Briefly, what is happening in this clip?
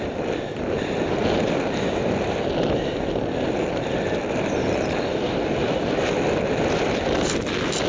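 Wind buffeting the microphone and tyre rush from a road bike riding at speed, a steady noisy roar.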